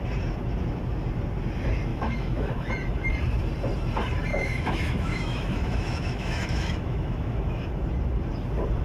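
Double-deck passenger coaches of an arriving train rolling past, their wheels rumbling steadily on the rails, with scattered knocks over rail joints and a few brief high wheel squeals.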